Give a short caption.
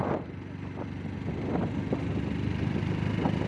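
Motorcycle riding at speed: wind rushing over the microphone mixed with engine and road noise.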